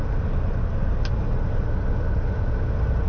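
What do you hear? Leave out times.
Volvo semi truck driving, a steady low engine and road rumble with no change in pace.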